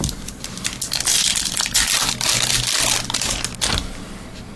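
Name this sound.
foil wrapper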